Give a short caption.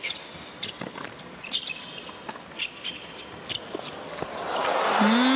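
Tennis rally on an indoor hard court: ball struck back and forth by racquets, with shoe squeaks on the court.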